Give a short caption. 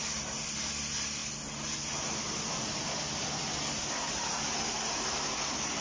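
Pressure washer spraying a jet of water in a steady hiss, with a steady low hum underneath.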